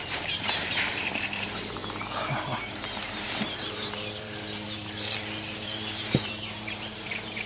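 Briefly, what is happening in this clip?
Outdoor bird chorus: many short chirps and calls throughout.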